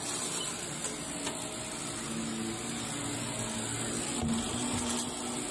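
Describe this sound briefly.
Upright vacuum cleaner running steadily on hallway carpet as it is pushed back and forth, a motor hum under a high whine. A few sharp clicks.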